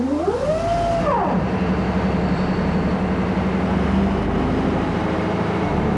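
Large off-highway dump truck's diesel engine: a whine rises in pitch for about a second and drops away, then the engine settles into a steady low drone.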